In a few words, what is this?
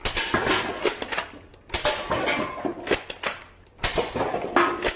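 clatter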